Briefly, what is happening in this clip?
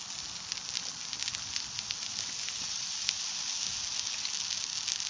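Crackling and hissing from freshly poured molten aluminium cooling in steel ingot molds beside a skillet of glowing dross.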